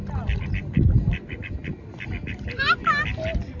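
Ducks at the water's edge making a quick run of faint beak clacks with a soft quack near the end. A brief low thump comes about a second in.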